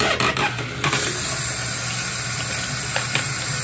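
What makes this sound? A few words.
water tap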